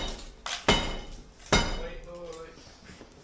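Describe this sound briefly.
Metal demolition tools (crowbar, hammer, hatchet) striking and prying at an old timber door frame to knock it out. Irregular knocks.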